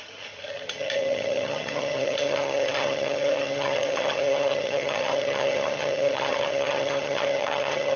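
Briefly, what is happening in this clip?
A few sharp clicks.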